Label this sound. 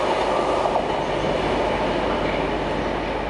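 freight train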